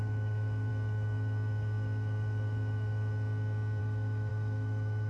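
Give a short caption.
Jet airliner engines heard from inside the cabin over the wing: a loud, steady drone with several whining tones during the climb-out.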